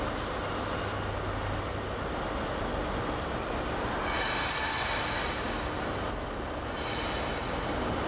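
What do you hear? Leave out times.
Class 50 diesel locomotive with its English Electric 16-cylinder engine running as it draws slowly along the platform, a steady heavy rumble. High wheel squeal on the rails comes and goes several times.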